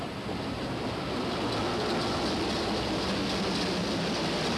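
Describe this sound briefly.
A train running on the rails as it comes in, with a steady rumble and wheels clicking over the rail joints.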